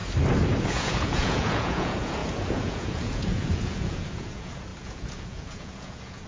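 Thunderstorm: a loud roll of thunder about half a second in over steady rain, then fading as the rain goes on.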